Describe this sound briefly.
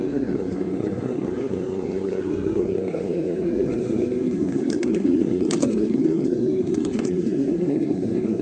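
Simulated engine rumble from an ESS-Dual+ engine sound simulator on a 1/10-scale RC rock crawler, running steadily with small rises in pitch as the truck climbs.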